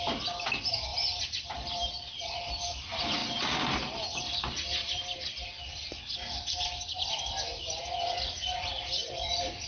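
Birds chirping and calling throughout, with a single loud thump about three and a half seconds in.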